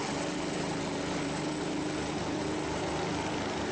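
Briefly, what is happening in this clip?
Helicopter turbine engine and rotor running on the ground, with a steady rotor and engine sound and a high turbine whine that climbs slowly in pitch as the rotor spins up.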